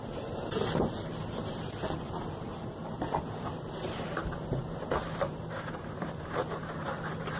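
Handling noise: light rustling and a scattering of irregular soft taps as a cotton T-shirt is smoothed out on a wooden table and cardboard is put inside it.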